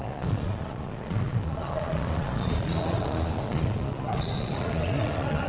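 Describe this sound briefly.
Basketball game sounds in a large echoing sports hall: a basketball bouncing on the wooden court, short high squeaks of sneakers, and players' indistinct shouts.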